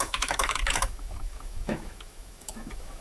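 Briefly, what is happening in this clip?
Typing on a computer keyboard.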